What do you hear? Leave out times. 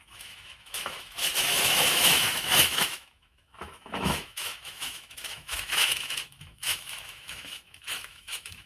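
Thin liner sheet crinkling and rustling as it is spread over a metal baking tray and smoothed by a gloved hand.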